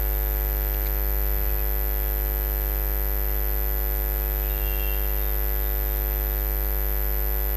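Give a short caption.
Steady electrical mains hum with a stack of even overtones, picked up by the recording chain.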